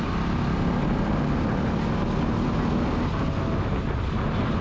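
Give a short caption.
Motorcycle engine running steadily at cruising speed, with road and wind noise.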